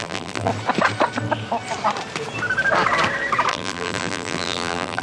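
Farmyard chickens clucking in a series of short calls, mixed with calls from domestic geese.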